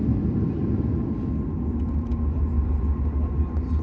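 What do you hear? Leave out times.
Cabin noise of a Boeing 737 MAX 8 on its landing rollout: a loud rumble from the CFM LEAP-1B engines and the wheels on the wet runway.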